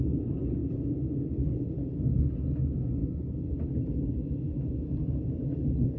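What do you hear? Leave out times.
Train running along the track, heard from inside the carriage: a steady low rumble.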